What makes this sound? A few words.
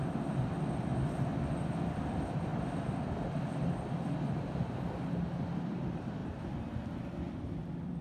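excavator engine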